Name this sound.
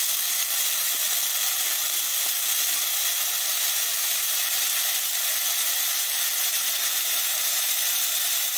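firework fountain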